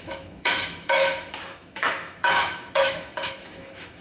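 A cooking utensil scraping and knocking against a nonstick frying pan while the last of the food is scooped out, about nine sharp clinks, each with a short ring.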